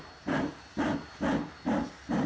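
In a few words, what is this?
steam locomotive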